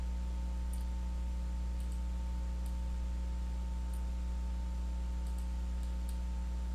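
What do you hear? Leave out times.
Steady low electrical hum with a few faint, sharp computer mouse clicks at irregular intervals, as vertices are click-dragged in a 3D modelling program.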